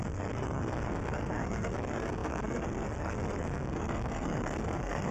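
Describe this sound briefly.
Wind rushing over the microphone of a camera mounted on a moving motorcycle: a loud, steady rush that covers everything else.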